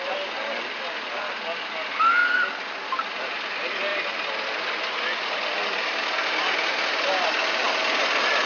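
Slow procession of pickup trucks and cars driving past, a steady engine and tyre noise that grows louder toward the end, with onlookers chattering in the background. A short high chirp or whistle-like tone stands out about two seconds in.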